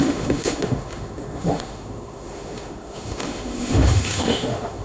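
A heavy Narada VRLA battery being handled and shifted on a tiled floor: a few sharp clicks under a second in, then a dull thump about four seconds in as the battery is pushed.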